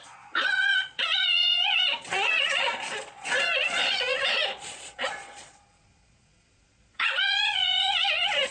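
Husky puppy whining and yowling in a run of wavering, pitched cries, falling quiet for about a second and a half, then starting up again.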